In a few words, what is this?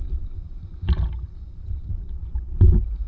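water splashing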